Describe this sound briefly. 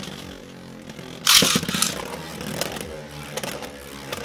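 Two Beyblade Burst tops, Strike Valtryek V3 and Xcalius X3, spinning in a plastic stadium with a steady whirring.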